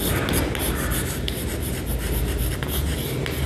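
Chalk writing on a chalkboard: faint scratching strokes with scattered light taps of the chalk as letters are written.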